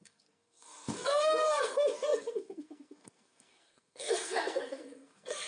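A person laughing: a loud burst of laughter about a second in, breaking into quick repeated pulses, then a few shorter bursts of laughter near the end.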